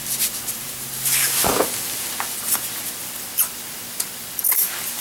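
Scissors cutting a strip of adhesive strapping tape on a foot: a few short, quiet snips and rustles of tape and hands, spread out with pauses between them.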